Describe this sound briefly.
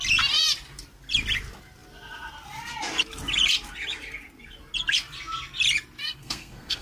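Zebra finches calling: a string of short, high calls coming in clusters.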